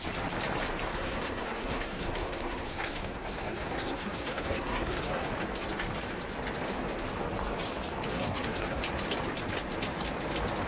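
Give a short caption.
Rain falling steadily, a dense hiss of drops pattering on surfaces.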